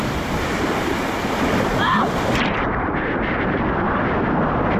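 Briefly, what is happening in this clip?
Loud rush of white water splashing through a water-park rafting slide's flume, heard close at the water surface beside the raft.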